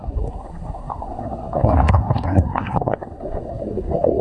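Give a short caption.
Muffled water sloshing and gurgling around a camera held at and below the sea surface, heard as a continuous, churning, low noise that swells and fades.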